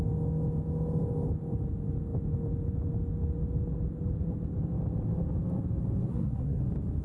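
Motorcycle engine running at a steady cruise, its pitch easing slightly and then slowly rising, under heavy wind rumble on a helmet-mounted microphone.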